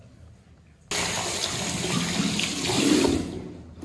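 Bathroom basin mixer tap turned on about half a second in, water running hard into the sink for a couple of seconds, then tailing off near the end while face wash is rinsed.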